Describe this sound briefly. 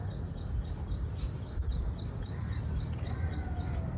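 Outdoor ambience: birds chirping.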